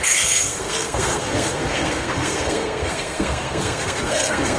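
Freight train's hopper wagons rolling past at close range: a steady rumble with irregular wheel clatter on the rails, and a brief high wheel screech about half a second in.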